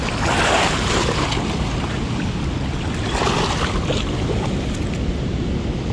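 Steady rush of river water flowing below a dam, with wind buffeting the microphone. A couple of faint, brief scuffs stand out, about a second and about three and a half seconds in.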